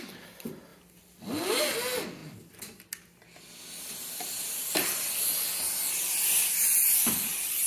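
Central vacuum fading away, then a few sharp knocks as the hose is handled. About three and a half seconds in, the suction rises again and settles into a steady hiss of air rushing through the hose as the hose is plugged into a wall inlet.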